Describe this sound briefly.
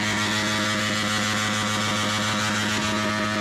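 Modified engine revved up and held at steady high revs.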